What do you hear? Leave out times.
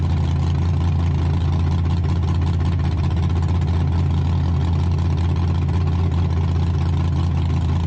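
Demolition derby stock truck's engine idling steadily, heard from inside the stripped cab.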